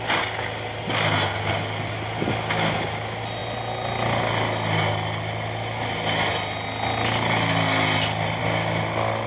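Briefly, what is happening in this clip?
Tracked forestry mulcher clearing brush.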